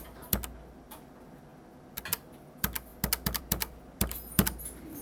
Court-St.-Étienne, Belgique - Fortis bank
Paying Anders, in Norway, in aim to buy a binaural microphone ;-) In first, you can hear my bank extracts. People are entering and doing the same near me. After, you can here me doing the payment. This sound is very common here in Belgium because banks are clearly unfriendly and we have to do everything by ourselves.